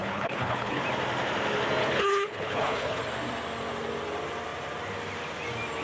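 Concrete mixer truck driving past with its diesel engine running steadily, and a short horn toot about two seconds in.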